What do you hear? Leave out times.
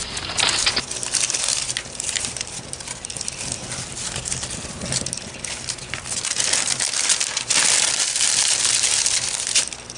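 Sheets of newspaper being crumpled and handled while burning.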